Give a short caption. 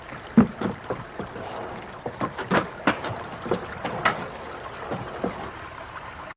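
Irregular footfalls and thumps of a person running and dancing in sneakers, on a wood-chip path and on the boards of a wooden footbridge.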